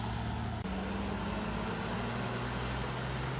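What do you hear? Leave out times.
Heavy diesel engines of earthmoving machinery running under load, the deep engine note rising and falling in pitch several times as the machines work.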